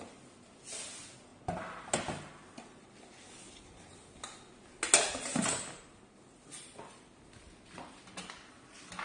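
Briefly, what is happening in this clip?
Stainless steel canister and its lid being handled and fitted into a countertop appliance.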